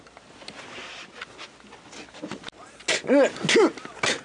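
A person's voice crying out in two short, pained groans about three seconds in, then a brief third one. Before them there is only faint rustling and small clicks.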